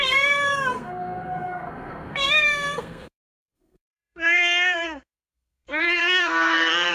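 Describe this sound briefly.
A domestic cat meowing over and over.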